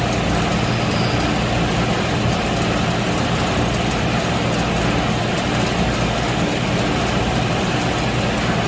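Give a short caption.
A steady, unchanging low mechanical hum over a constant background noise.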